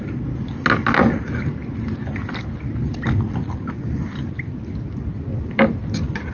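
Knife cutting and pulling apart raw yellowfin tuna flesh on a table: wet slicing and tearing sounds, with a sharp double knock about a second in and another near the end.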